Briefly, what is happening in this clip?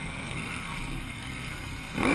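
Motocross bike's engine heard from the rider's helmet, revving up hard through the gears and dropping back again and again as the rider shifts and rolls off for turns.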